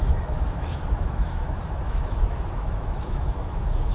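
Steady low outdoor rumble, with a few faint, high bird calls now and then.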